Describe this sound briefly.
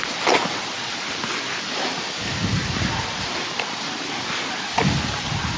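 Footsteps of a person walking over grass and dry fallen leaves, soft and irregular.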